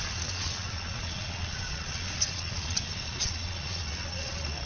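Steady low outdoor rumble, with a few faint clicks and rustles of dry leaf litter as macaques move about on it.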